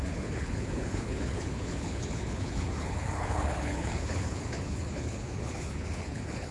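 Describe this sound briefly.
Freight train cars, mostly covered hoppers, rolling past with a steady rumble of steel wheels on the rails.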